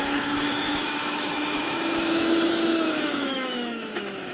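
Prestige electric mixer grinder running at speed, grinding a wet spice paste of ginger, garlic, curry leaves and pepper, a steady motor whine. About two and a half seconds in, its pitch slides down and it fades as the motor winds down.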